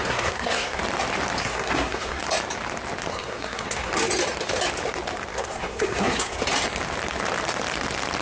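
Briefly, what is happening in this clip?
Steady rain falling, with scattered sharp taps and knocks all through.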